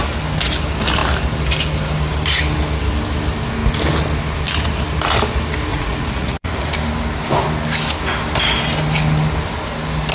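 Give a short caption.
Wooden matches rattling and clattering as small cardboard matchboxes are slid open and their matches tipped out, in scattered irregular clicks. A low steady hum runs underneath.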